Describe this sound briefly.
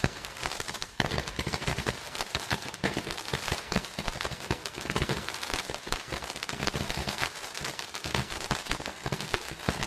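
Fireworks being fired in quick succession: a dense, unbroken run of sharp pops, bangs and crackling.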